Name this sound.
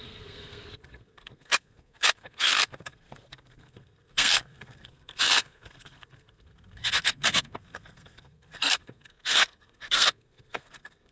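cordless ratchet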